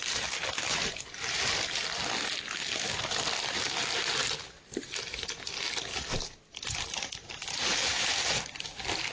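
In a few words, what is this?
plastic bag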